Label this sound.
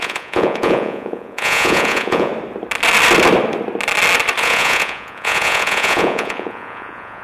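firework cake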